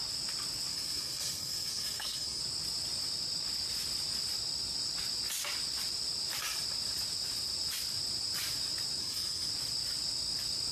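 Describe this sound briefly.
Steady high-pitched drone of insects in the forest, with scattered sharp clicks and snaps over it.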